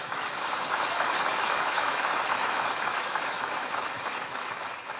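A large indoor audience applauding. It swells up quickly, holds for a few seconds and fades away near the end.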